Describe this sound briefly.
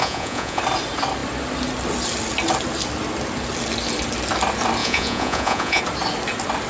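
Chopped aromatics frying in oil in a wok, with a spatula clicking and scraping against the pan.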